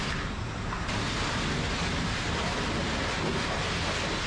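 Self-serve car wash pressure wand spraying water onto a pickup truck's wheel and body: a steady, loud hiss of high-pressure spray. The hiss thins briefly about half a second in.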